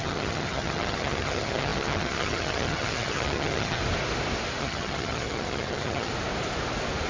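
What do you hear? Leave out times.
Steady summer thunderstorm rain, an even dense hiss.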